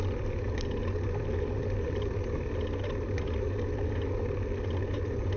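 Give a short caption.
Car on the move: steady engine and road rumble, with a few faint clicks along the way.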